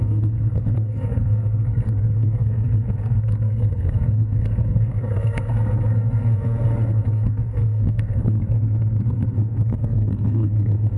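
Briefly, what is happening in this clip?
Loud, steady low rumble of a bicycle riding over wet city pavement, heard through a handlebar-mounted GoPro Hero 2 in its waterproof housing.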